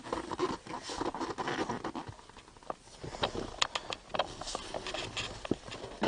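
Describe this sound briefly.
Hands working on a car's trunk trim and fittings: irregular rustling and scraping with scattered sharp clicks and knocks.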